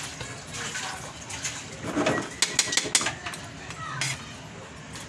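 Metal spatula scraping and clinking against a wok as sliced bottle gourd and flaked fried fish are stirred, with a quick run of sharp clinks about two and a half to three seconds in.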